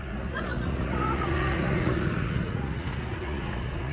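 Street traffic: a motor vehicle engine running as it passes, growing louder to a peak about two seconds in, with a few brief voices over it.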